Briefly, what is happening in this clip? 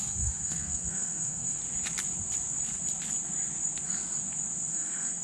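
Steady, high-pitched drone of insects in a summer forest, unbroken throughout.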